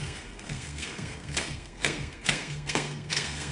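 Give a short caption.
Thin clear plastic wrapping crinkling and rustling in irregular sharp crackles as it is pulled and cut away from a boxed pet sofa.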